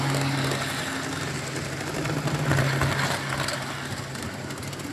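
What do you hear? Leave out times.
Model railway trains running round a layout, model class 67 diesel locomotives hauling coaches.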